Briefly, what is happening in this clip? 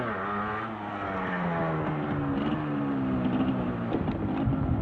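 Small motorcycle's engine running as it passes and rides away.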